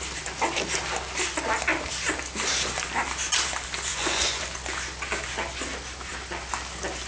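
Australian Kelpie puppies suckling from their mother: a run of short, irregular wet clicks and smacks, with the odd faint squeak.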